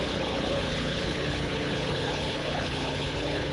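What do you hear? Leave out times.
Classic car engines idling steadily.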